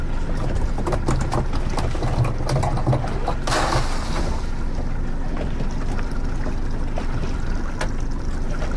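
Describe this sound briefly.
Yamaha 115 outboard motor running steadily at trolling speed, with water and wind noise around the boat.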